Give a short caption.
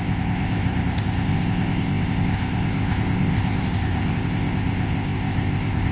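John Deere 855 compact tractor's three-cylinder diesel engine running at a steady speed, a constant low drone that does not change in pitch while the backhoe stabilizers and boom are worked.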